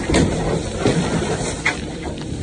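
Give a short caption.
Elevator car: a steady low rumble with about four separate sharp knocks and clinks spread through it.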